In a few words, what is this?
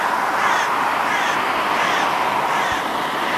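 traffic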